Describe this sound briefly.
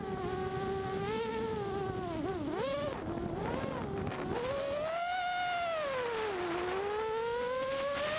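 ImmersionRC Vortex FPV racing quadcopter's motors and propellers whining, heard from the onboard camera, the pitch constantly rising and falling as the throttle is worked through turns and climbs.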